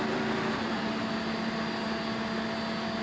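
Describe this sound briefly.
Steady running of fire-service engines.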